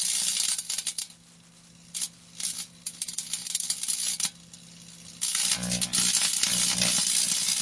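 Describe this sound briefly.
Electrical arcing and plasma from an AMD Sempron 2200+ CPU being microwaved: loud crackling and sizzling over the low hum of the running microwave oven.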